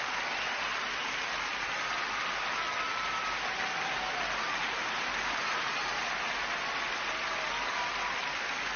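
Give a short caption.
Large theatre audience applauding steadily, a dense even clapping with no break.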